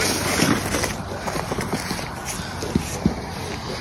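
Plastic sled scraping slowly over crusty snow, a steady hiss with a few faint knocks.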